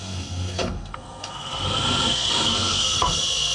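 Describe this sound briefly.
Mini vertical machining centre changing tools, with short sharp air blasts and clunks from the tool change.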